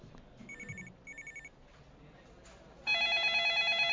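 A telephone ringing for an incoming call. A faint double ring comes about half a second in, then a louder ring starts about three seconds in.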